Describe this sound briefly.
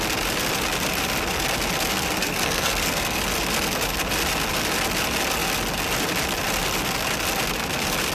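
Torrential rain beating on the car's roof and windscreen, heard from inside the car as a very loud, steady, dense hiss.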